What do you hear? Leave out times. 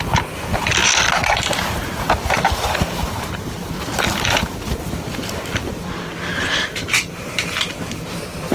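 Handling noise.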